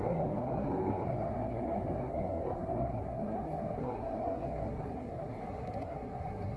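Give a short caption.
Motorcycle engine running in moving street traffic, with a steady low rumble.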